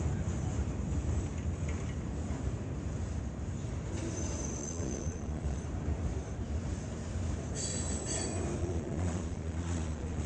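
CN freight train's boxcars rolling past with a steady low rumble. A high-pitched metallic wheel squeal rises twice, about three and a half seconds in and again about seven and a half seconds in.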